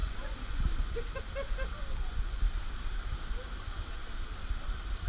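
Steady rushing of a waterfall pouring into a rock pool, with a deep rumble under it.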